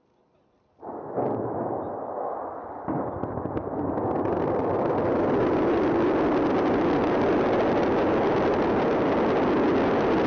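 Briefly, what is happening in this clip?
Long March 6A rocket's engines and solid rocket boosters at ignition and liftoff.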